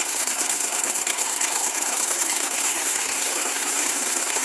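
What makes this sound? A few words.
tractor engine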